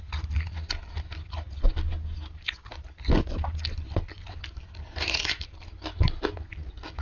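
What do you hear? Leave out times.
Close-miked chewing and crunching of a mouthful of rice with spicy dried beef and raw vegetables, eaten by hand, with many quick crackles and wet mouth clicks. A low steady hum runs underneath.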